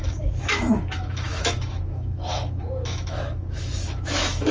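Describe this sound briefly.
A man breathing hard while doing pull-ups, with a few short exhales and grunts of effort, over a steady low hum.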